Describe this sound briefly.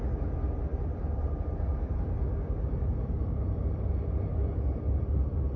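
Diesel-electric locomotive engine running, a loud steady low rumble heard close up from the locomotive's own walkway.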